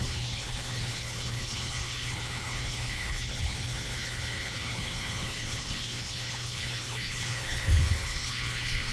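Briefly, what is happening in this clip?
Corded electric dog grooming clippers running steadily as they clip a small dog's coat, with a few brief knocks.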